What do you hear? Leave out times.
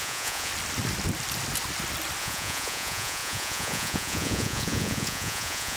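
Shallow floodwater running over the ground, a steady rushing, with louder low sloshing a few times as a wicker basket is worked through it.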